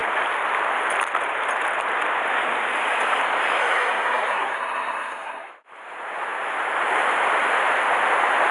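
Sea surf washing against shore rocks, a steady hiss of water. It fades away and comes back about six seconds in.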